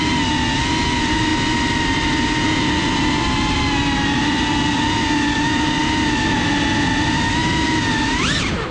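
Electric motors and propellers of a CineLog 35 cinewhoop FPV drone whining steadily in low flight. Near the end the pitch rises sharply, then drops as the throttle comes off and the sound briefly dips.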